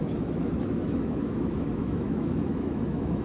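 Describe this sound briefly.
Steady, deep drone of an airliner cabin in flight: engine and airflow noise, even and unbroken throughout.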